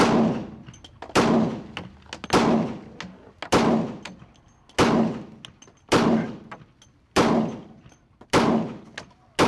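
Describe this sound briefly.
IMI Magnum Research Desert Eagle .357 Magnum semi-automatic pistol firing 180-grain hollow-point loads.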